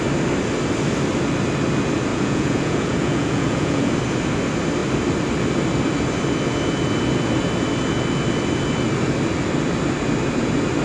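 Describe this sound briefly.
HDPE blown-film extrusion line running during start-up.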